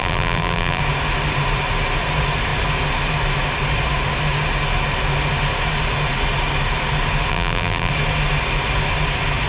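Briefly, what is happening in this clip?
Fighter jet in flight heard from inside the cockpit: steady engine and airflow noise, a constant low hum under an even hiss, unchanging throughout.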